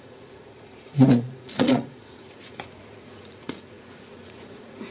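Wooden chairs and table being handled while wiped down with a cloth: two loud knocks close together about a second in, then a light click, over a faint steady hum.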